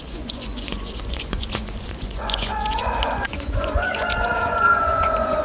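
A cat chewing and tearing at a pigeon carcass, making scattered small clicks. From about two seconds in, a rooster crows, ending in one long, slightly falling note.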